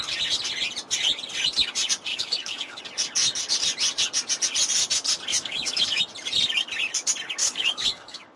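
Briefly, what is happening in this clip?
Small pet parrots in an aviary, budgerigars and a cockatiel, chattering and chirping as a dense, overlapping chorus.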